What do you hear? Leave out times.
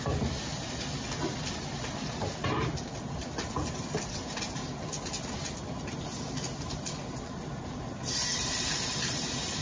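Meat slices and bánh xèo batter frying in oil in frying pans.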